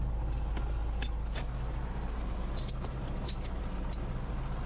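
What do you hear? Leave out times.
MTZ-82 Belarus tractor's four-cylinder diesel engine running, heard from inside the cab, as a steady low drone with scattered rattles and clicks.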